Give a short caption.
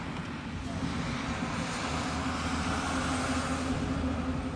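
Thunder rolling and rumbling in several long swells.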